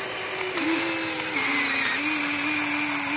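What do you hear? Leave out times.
Electric motors of a Huina remote-control toy excavator whining as it works the boom and bucket, starting and stopping over and over, with a short slide in pitch as each run starts and ends. The whine drops out briefly a few times.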